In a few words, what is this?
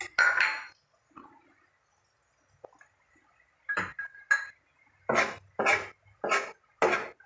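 spatula on wok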